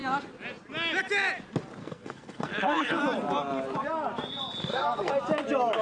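Men's voices calling out across a football pitch, with two sharp thuds of a football being kicked, about one and a half and two and a half seconds in, and a short, steady high whistle near the end.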